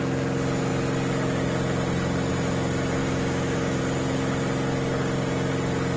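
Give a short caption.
Steady drone of a Cirrus single-engine piston airplane's engine and propeller in cruise flight, heard inside the cabin.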